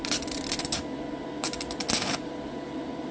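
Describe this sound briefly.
Stick (arc) welding on a steel gate.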